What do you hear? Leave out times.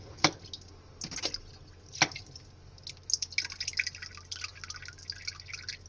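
Water dripping from a wire-mesh strainer back into a top-loading washing machine tub full of water.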